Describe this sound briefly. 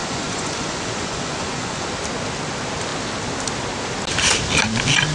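Wood campfire: a steady hiss.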